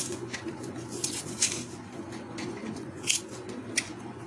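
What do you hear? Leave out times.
Roasted fox nuts (phool makhana) being broken and crushed by hand in a steel plate, giving irregular sharp crunches and crackles, with a steady low hum behind.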